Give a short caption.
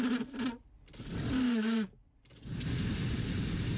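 Jeep TJ heater blower motor and squirrel-cage fan switched on and off several times, each time a loud steady whirr of moving air.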